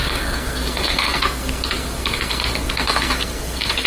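Computer keyboard typing in several short runs of quick keystrokes while a shell command is entered.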